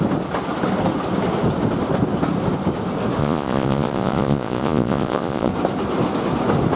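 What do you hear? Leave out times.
Steam-hauled passenger train running, heard from a carriage window: a steady rumble with the clatter of the coaches' wheels over the track, unbroken throughout.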